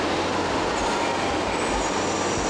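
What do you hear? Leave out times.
Steady background hiss of water and ambience in an indoor tropical rainforest hall.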